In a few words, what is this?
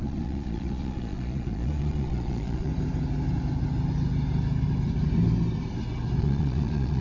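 pickup truck engine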